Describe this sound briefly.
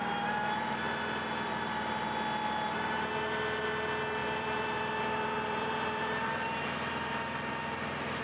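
Aerial ladder truck's engine running steadily, driving the hydraulics as the ladder is raised and swung.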